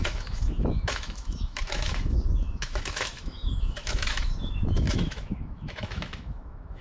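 Shovel scraping and chopping into soil at the bottom of a dug hole, about one stroke a second, with birds singing faintly.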